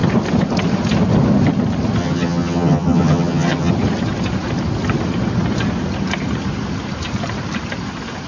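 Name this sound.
thunderstorm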